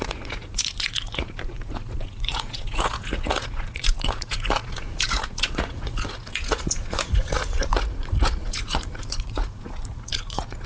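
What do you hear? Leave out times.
A person biting and chewing chicken feet: a steady run of small, irregular crunches and clicks.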